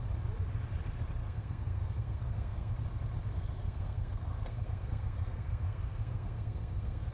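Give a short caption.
Motorcycle engines idling with a steady low rumble.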